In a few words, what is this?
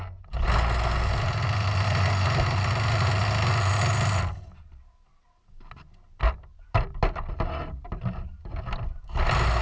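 nitro RC engine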